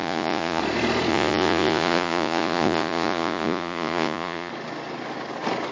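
Small motor scooter's engine running while riding along a rough gravel track, with steady tyre and rattle noise.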